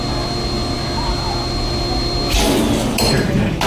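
Household vacuum cleaner humming steadily with a faint high whine that stops after about three and a half seconds, broken by three sharp clunks as the machine and hose are handled, the loudest near the end.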